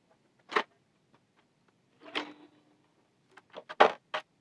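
Cardboard packaging and paper being handled: a few short separate rustles and knocks, then a quick run of clicks and rustles near the end.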